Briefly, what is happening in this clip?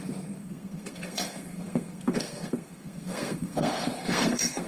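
Irregular small metallic clicks and clinks of an L-shaped hand key working the bolts of a motorcycle's rear brake disc loose, with a low steady hum underneath.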